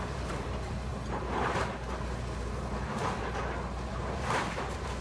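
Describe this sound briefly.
Hitachi tracked excavator's diesel engine running steadily, with irregular crashes of timber breaking and falling as the wood-frame house is torn down.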